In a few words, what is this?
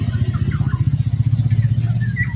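vehicle engine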